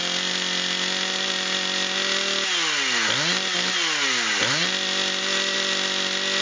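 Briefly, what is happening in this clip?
Husqvarna 272XP two-stroke chainsaw being pull-started: a few short pulls of the recoil starter cord.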